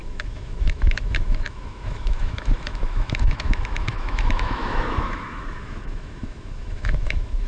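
Wind buffeting the microphone of a camera on a moving bicycle, with irregular clicks and rattles throughout. A car swells past and fades about four and a half seconds in.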